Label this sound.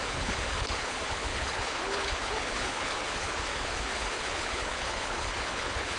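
outdoor ambience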